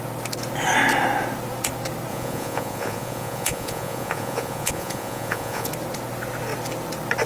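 Scissors snipping a cork sheet around a clamped wooden template: a brief rustle about half a second in, then a series of sharp snips, the loudest about one and a half, three and a half and four and a half seconds in, with fainter ticks between.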